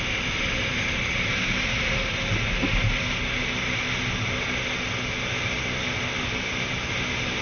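A 30-foot New Zealand-style jet boat running at speed: the steady drone of its engine and water jet, with rushing wind and water. A few low thumps come about two and a half seconds in.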